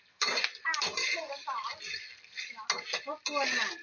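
A metal spoon stirs and scrapes kabok (wild almond) seeds as they dry-roast in a pan. The hard seeds clatter against the pan and each other in repeated strokes.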